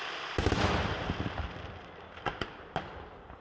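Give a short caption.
Fireworks display: one sharp bang.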